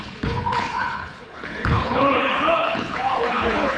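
Basketball bouncing on a hardwood gym floor, with two low thuds about half a second and two seconds in, amid the voices of players and spectators.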